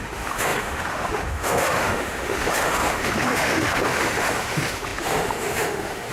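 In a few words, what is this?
water splashing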